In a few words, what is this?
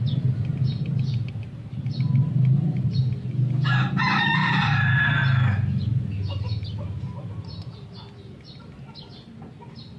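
rooster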